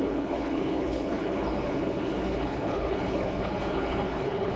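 Steady rumble and running noise of a moving passenger train, heard from inside the carriage.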